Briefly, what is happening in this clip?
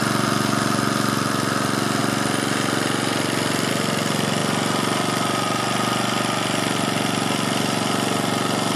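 A small engine running steadily at a constant speed.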